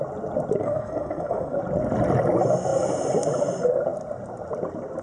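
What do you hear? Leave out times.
Scuba diver's regulator breathing underwater.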